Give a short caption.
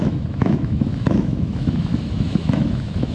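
TNT Pyromixer ground fountain firework burning: a steady hissing spray of sparks with scattered crackles.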